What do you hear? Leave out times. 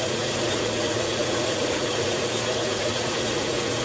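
Horizontal metal-cutting bandsaw running steadily, its blade sawing through a brass round bar: a constant motor hum with a steady tone and blade hiss.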